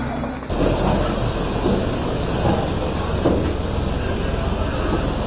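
Steady loud roar of jet aircraft and ground equipment on an airport apron with a high whine above it, cutting in suddenly about half a second in as the cabin's low hum gives way to the open aircraft door.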